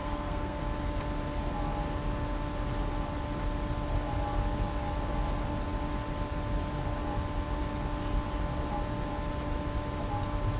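Steady machine hum with several fixed tones over an even hiss, like a fan or air-conditioning unit running; it stays unchanged throughout.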